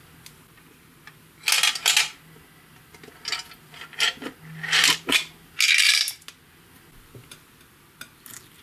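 Hard makeup compacts clicking and clattering as they are handled over a glass bowl, in several short bursts of sharp clinks.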